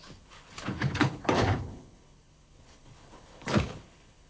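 A few knocks and thuds about a second in, then one sharp thump near the end.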